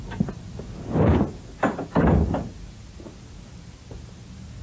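A room door being opened and shut: a short run of thuds and knocks about a second to two and a half seconds in, the loudest near the end of the run.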